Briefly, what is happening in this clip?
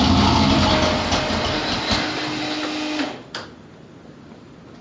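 Engine running loudly.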